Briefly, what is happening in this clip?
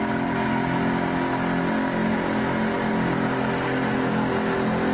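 Pickup truck's engine held at steady high revs during a burnout, its rear tyre spinning on the asphalt.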